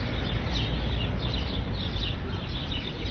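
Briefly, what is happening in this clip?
Small birds chirping in quick, repeated short notes, over a steady low background rumble.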